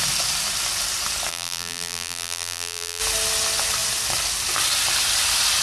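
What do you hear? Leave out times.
Prawns sizzling in hot oil in a kadhai, the sizzle starting suddenly as the first prawns go into the oil and holding steady as more are added.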